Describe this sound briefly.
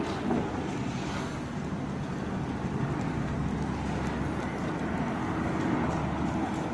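Heavy vehicle engines running amid street noise.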